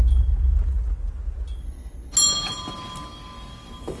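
A low rumble fades away, then a small shop door bell rings once about two and a half seconds in, a bright metallic ring with several pitches that dies away.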